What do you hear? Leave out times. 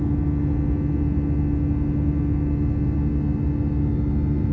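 Airbus A321 cabin noise during the climb after takeoff, heard from a window seat over the wing. The CFM56 turbofans at climb power give a loud, constant drone with several steady tones over a rushing airflow.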